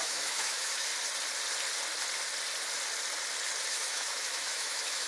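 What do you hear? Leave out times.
Chicken curry frying and sizzling steadily in oil in a steel wok over a wood fire.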